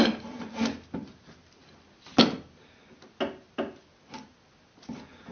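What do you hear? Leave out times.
Metal bar clamps being set on wooden boards on a workbench: a run of irregular knocks and clanks as the clamps are put down and hit the wood.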